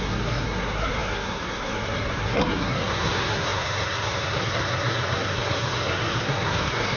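BMW 335i's N54 twin-turbo straight-six idling just after starting, with a slight stumble from a cylinder 2 misfire. A brief knock about two and a half seconds in.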